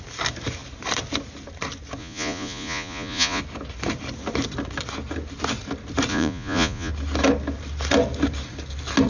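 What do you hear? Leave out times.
Irregular clicks and light taps of tools and a wire terminal handled inside a sheet-metal air handler cabinet while the heating element's wiring is fitted onto its terminal lugs.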